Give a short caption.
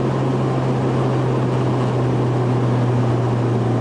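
Turbocharged car engine heard from inside the cabin, accelerating hard through the gears.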